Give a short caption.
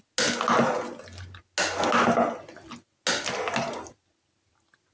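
White plastic spoon stirring through a creamy salad in a glass bowl.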